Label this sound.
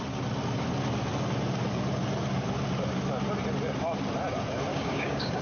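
car engine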